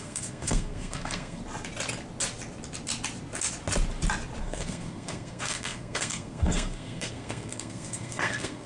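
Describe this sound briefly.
Trading cards and card packs being handled, faint irregular clicks, ticks and rustles throughout.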